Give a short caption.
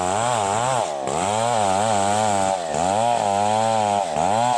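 Large STIHL two-stroke chainsaw ripping a coconut log lengthwise into planks.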